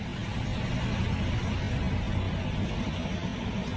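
Steady low rumble of a car driving: engine and road noise, with no distinct events.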